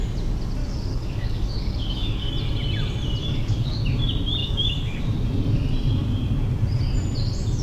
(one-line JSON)
{"title": "Globocek, Ribniško selo, Maribor - pond ambience", "date": "2021-06-23 08:13:00", "description": "08:13 Globocek, Ribniško selo, Maribor\n(remote microphone: AOM5024HDR/ IQAudio/ RasPi Zero/ 3G modem", "latitude": "46.58", "longitude": "15.65", "altitude": "331", "timezone": "Europe/Ljubljana"}